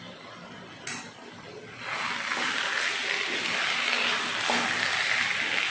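Steady sizzling hiss from a hot pan of foxtail millet upma being stirred with a wooden spatula, starting about two seconds in, with a light click a second earlier and a couple of soft spatula knocks.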